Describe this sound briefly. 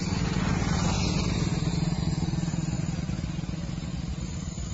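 A motor vehicle passing.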